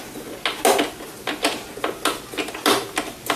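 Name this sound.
plastic toy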